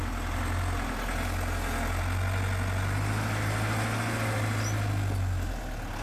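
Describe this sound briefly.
Camper bus engine running as the bus drives along, heard from inside the cab as a steady low drone.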